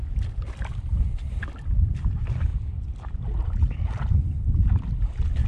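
Wind blowing across the microphone, a steady low rumble, with light scattered clicks and rustles over it.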